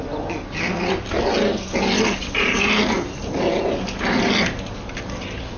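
Havanese puppies play-growling as they wrestle: a run of short growls that stops about five seconds in.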